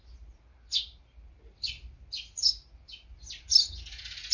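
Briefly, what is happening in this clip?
Small songbirds chirping busily: a quick string of short, high chirps and calls, some overlapping, with a few louder ones.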